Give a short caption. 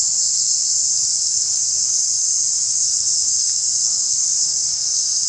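A steady, high-pitched chorus of insects droning without a break.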